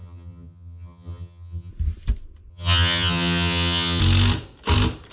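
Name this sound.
hammer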